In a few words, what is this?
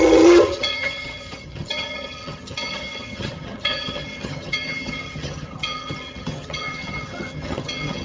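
steam whistle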